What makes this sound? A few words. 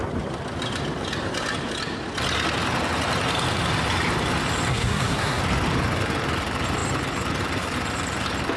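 film ambience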